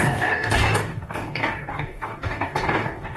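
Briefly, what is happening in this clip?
Steel motorcycle-wheel adapters clanking and rattling against the tire changer's turntable clamp jaws as they are fitted by hand.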